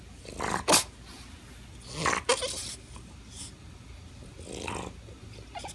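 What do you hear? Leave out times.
French bulldog whining and grunting in a frustrated tantrum at a toy he can't reach, with several short, sharp cries spread through.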